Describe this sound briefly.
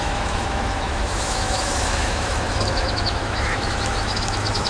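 Outdoor ambience: a steady low wind rumble on the microphone, with faint, rapid, high-pitched chattering calls of small animals coming in several short runs.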